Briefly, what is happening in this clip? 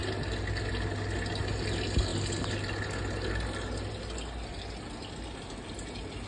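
Water running into the tub of a Samsung 8 kg top-load fully automatic washing machine as it fills mid-cycle.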